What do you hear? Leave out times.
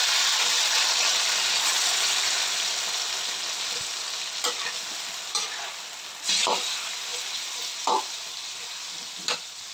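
Pork belly sizzling as it is stir-fried in a metal wok.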